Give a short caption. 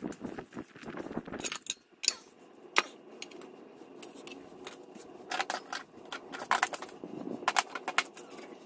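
Metal hand tools and engine parts clinking, clattering and knocking as a 50cc scooter engine is taken apart, with several louder knocks among many small clinks.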